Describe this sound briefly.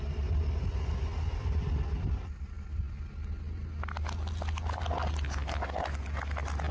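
Car engine's low rumble as a tyre rolls slowly onto objects on asphalt.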